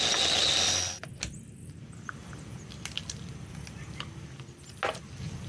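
A food processor runs briefly and stops abruptly after about a second and a half. Faint clicks and one sharp tap follow near the end.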